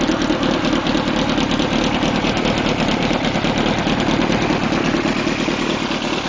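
2001 Yamaha YZF-R1's 998 cc inline-four idling steadily through an Over Racing aftermarket exhaust silencer.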